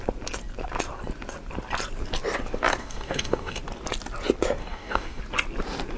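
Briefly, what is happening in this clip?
Close-miked eating of half-incubated chicken eggs (balut-style 活珠子): chewing and biting, with many small crackles and clicks as the eggshell is cracked and peeled by hand.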